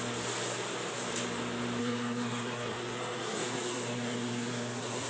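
Steady electric motor hum with a faint hiss above it, holding unchanged with nothing being sewn.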